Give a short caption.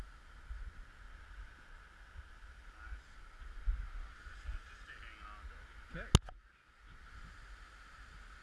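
Flash-flood runoff pouring over a sandstone pour-off as a steady rush of water, under low rumbling wind and handling noise on a helmet camera, with several sharp knocks.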